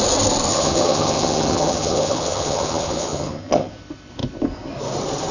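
Model locomotive chassis, an older Hornby Class 43 HST power car refitted with a new motor in place of its Ringfield motor, running along OO gauge track at a scale speed of about 70 mph with a steady whirring hiss. It fades away about three and a half seconds in, there is a sharp click and a few small clicks, and then the running sound builds again as it comes back.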